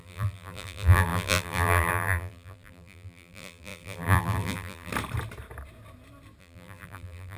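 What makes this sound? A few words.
camera handling noise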